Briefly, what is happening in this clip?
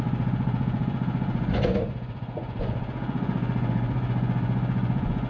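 Woodland Mills HM130MAX bandsaw mill's gas engine running steadily, with a few short knocks.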